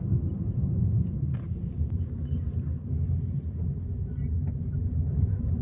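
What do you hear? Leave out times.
Steady low rumble of a car being driven, engine and road noise heard from inside the cabin.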